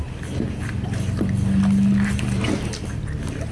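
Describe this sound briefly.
German shepherd–boxer mix mother dog licking and mouthing her newborn puppy: wet, irregular clicking and smacking sounds.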